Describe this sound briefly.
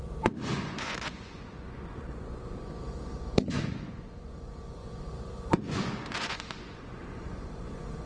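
Phantom Fireworks 3-inch crackling brocade shots firing one after another.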